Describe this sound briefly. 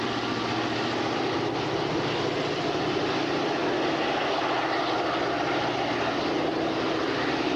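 CSX diesel-electric locomotives passing close under power, a loud, steady engine drone with the rumble of the train.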